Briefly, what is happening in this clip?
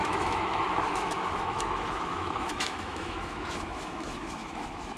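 A car driving past on the street.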